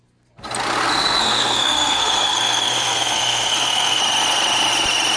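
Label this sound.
supercharger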